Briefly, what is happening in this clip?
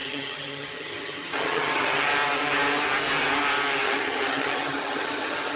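A pack of 270cc micro sprint cars racing, several small engines running at high revs together.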